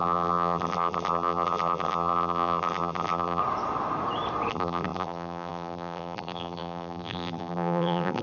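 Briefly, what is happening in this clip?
A Class 150 Sprinter diesel multiple unit pulling away from the station.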